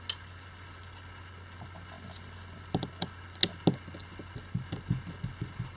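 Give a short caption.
Precision screwdriver turning tiny screws out of a smartphone's inner frame: irregular small clicks and sharp ticks of the bit and screws, with soft handling rustle, over a steady low hum.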